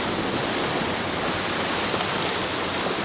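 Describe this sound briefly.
Ocean surf breaking and washing over the granite boulders of a jetty, a steady loud rush of water.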